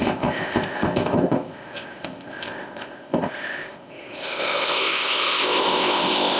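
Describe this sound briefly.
Hands splashing and swishing water in a stainless steel tray in a sink.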